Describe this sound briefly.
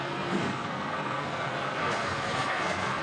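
Aluminium rotor die-casting machine running.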